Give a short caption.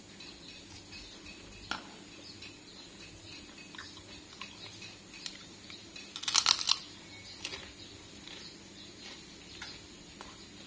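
Someone eating with a metal spoon on a plastic plate: small clicks and scrapes of the spoon, with chewing.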